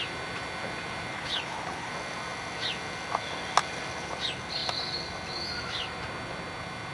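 A small bird calling: a short, high, falling note repeated about every second and a half, with a brief higher twitter partway through. A single sharp click sounds about three and a half seconds in.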